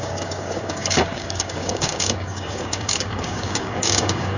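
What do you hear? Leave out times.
A few sharp metallic clicks and clinks.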